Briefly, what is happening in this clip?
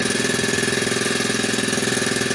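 A small engine aboard an outrigger fishing boat, running steadily at idle with an even hum that does not change.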